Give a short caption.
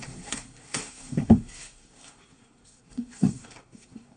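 Cardboard box being handled and opened: the lid and sides rubbing and scraping as they slide, with several light knocks as the box is set down and moved on the table.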